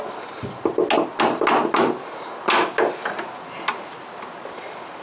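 Hand tool knocking a new spring clip into place on a rear air suspension bag's top fitting: about five sharp knocks in quick succession, then two more after a short pause.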